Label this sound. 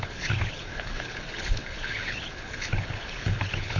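motorcycle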